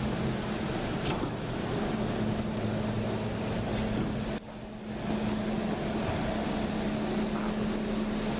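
SEPTA Silverliner V electric railcar standing at the platform, its blowers and auxiliary equipment giving a steady hum with a low tone. The sound dips suddenly a little past halfway and comes back within about a second.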